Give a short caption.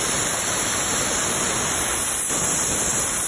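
Soda-blasting nozzle spraying compressed air and soda media at soft red brick, a steady full rushing hiss.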